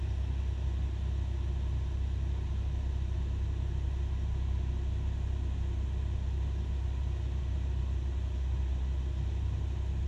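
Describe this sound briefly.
Caterpillar 6020B hydraulic mining shovel running at close range: a deep, steady rumble with a few faint steady tones above it.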